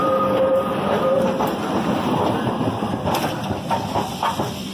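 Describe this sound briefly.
Santa Teresa electric tram running on its rails: a steady rumble and rattle with a few sharp clacks from the track.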